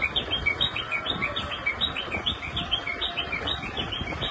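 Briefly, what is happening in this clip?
Diesel engine of an ACE hydra pick-and-carry crane running as the crane drives.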